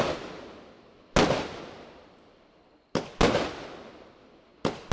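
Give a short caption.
Volcano 'Patagonia' 36-shot firework cake firing its shots one after another.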